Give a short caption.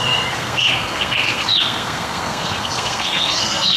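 Several songbirds chirping and trilling again and again over a steady outdoor background hiss.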